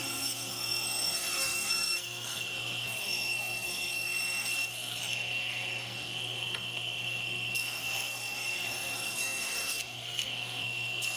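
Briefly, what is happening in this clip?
Table saw running and ripping a series of narrow wood strips.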